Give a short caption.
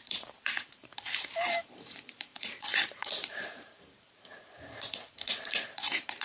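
Spoon stirring a sticky glue and nail-polish slime mixture in a glass bowl: irregular scraping and clicking against the glass.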